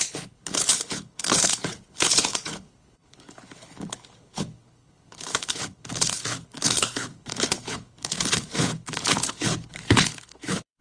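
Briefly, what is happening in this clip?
Hands pressing and folding a soft yellow slime: a run of wet squishes and air-pocket pops.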